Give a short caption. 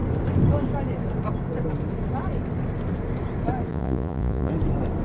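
Steady low rumble of engine and road noise heard inside a moving bus.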